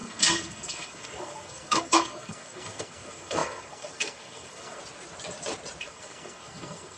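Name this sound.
hamster cage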